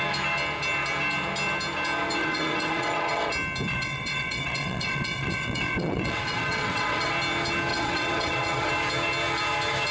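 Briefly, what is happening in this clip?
Diesel freight locomotive's multi-chime air horn sounding a series of long blasts as the train approaches.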